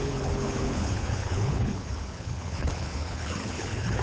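Lifeboat engine humming, then easing off about a second in, leaving wind buffeting the microphone and the sea washing around the boat, with a few thuds of gusts on the mic.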